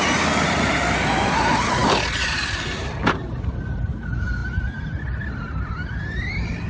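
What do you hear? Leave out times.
A 6S brushless electric RC car's motor whining up and down with the throttle, with its tyres spraying dirt.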